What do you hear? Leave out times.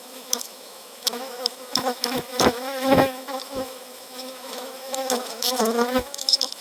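Honeybees buzzing over an open hive in spells, from a colony in a bad temper.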